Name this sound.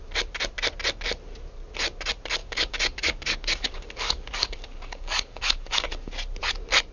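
nail file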